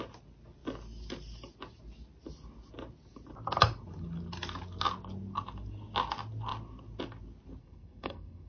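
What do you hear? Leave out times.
Close-miked biting and chewing of a dry white chalky lump: a few sharp crunches.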